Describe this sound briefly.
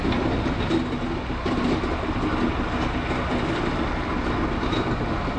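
Diesel-engined Class 73 locomotive running and moving slowly along the track, its engine working steadily under the sound of wheels on rail.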